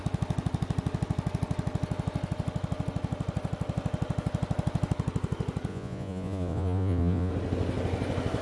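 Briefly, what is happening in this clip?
Bolens 1050 tube-frame garden tractor engine running, first at a steady idle with an even pulse.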